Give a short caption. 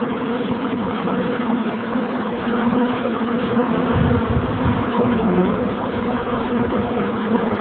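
Honeybees buzzing at the entrance of their hive, many wings together making a steady hum that swells louder now and then.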